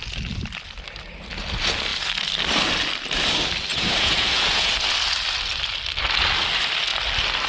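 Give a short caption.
Footsteps crunching and sliding over loose shale scree, stones clattering underfoot, with wind rumbling on the microphone.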